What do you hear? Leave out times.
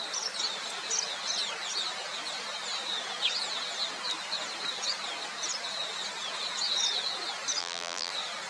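Many short, high-pitched bird chirps, close together and continuing throughout, over a steady background hiss.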